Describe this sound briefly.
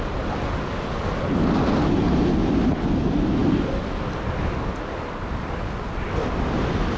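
Air rushing over the microphone of a paraglider in flight.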